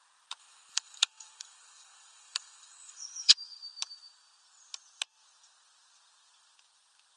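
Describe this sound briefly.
Woodpecker pecking at a bird feeder: sharp, irregular taps, two of them much louder than the rest. Short high bird chirps come now and then in between.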